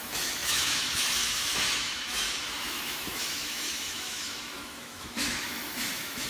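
Air rowing machine's fan flywheel whooshing, swelling with each hard drive stroke and easing on the recovery, about every two seconds.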